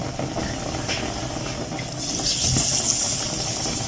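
Besan-battered bread slice deep-frying in hot cooking oil in a wok: a steady sizzle with small crackles. About two seconds in the sizzle grows louder and brighter as a second battered slice is lowered into the oil.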